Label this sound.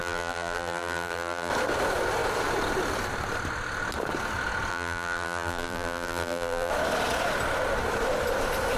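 fire engine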